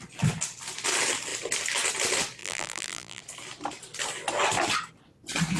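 Packaging being handled, rustling and crinkling in irregular bursts, with a short pause near the end.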